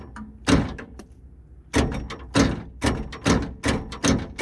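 The electric door lock of a 1978 Chevrolet El Camino is being cycled with its switch: one clunk, then from about two seconds in a quick run of clunks, about three a second, as the lock works up and down. Cleaning corrosion off the connections and greasing the assembly has set it working consistently.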